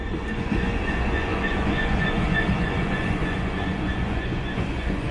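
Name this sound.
freight train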